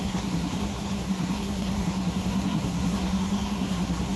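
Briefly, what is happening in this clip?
Engine powering a circular sawmill, running steadily at a constant speed, with no cutting heard.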